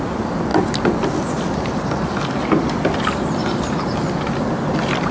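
A thin rod stirs a soapy liquid mixture in a plastic tub, giving a faint steady swishing, with a few short light knocks of the rod against the tub, one about a second in and two close together about three seconds in.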